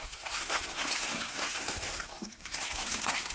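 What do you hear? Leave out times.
A dog splashing in water in a shallow plastic kiddie pool.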